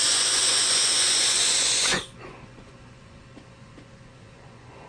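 A hit on an Innokin Axiom sub-ohm vape tank with its 0.5-ohm coil fired at 35 watts: a steady airy hiss for about two seconds that then stops.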